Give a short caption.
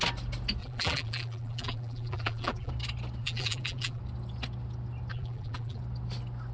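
Over a steady low hum, scattered clicks and knocks of tools being handled.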